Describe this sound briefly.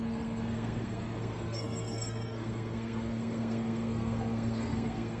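Subway train at the station giving off a steady electrical hum, a low tone with a higher one above it.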